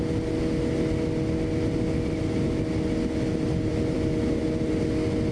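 Suzuki GSX-S750's inline-four engine at a steady highway cruise, holding one even engine note with no change in revs, under loud rushing wind noise on the microphone.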